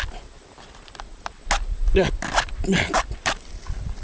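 A wooden match scraped against a matchbox striker again and again, a series of short rasping strikes that fail to light it.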